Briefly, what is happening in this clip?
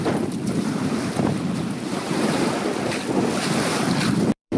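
Wind buffeting the microphone over small waves lapping and breaking on a pebble shore.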